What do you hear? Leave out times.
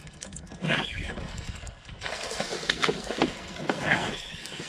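Water splashing and sloshing around a kayak as a big snook thrashes at the surface on a topwater lure.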